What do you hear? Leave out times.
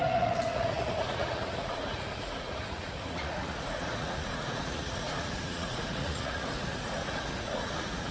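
Colas Rail Class 70 diesel-electric locomotive (GE PowerHaul V16 engine) approaching and passing with an engineering train.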